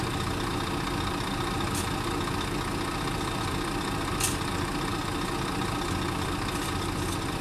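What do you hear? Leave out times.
Heavy diesel machinery running steadily, a truck and excavator engine hum.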